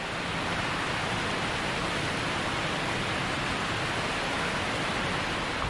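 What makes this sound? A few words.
noise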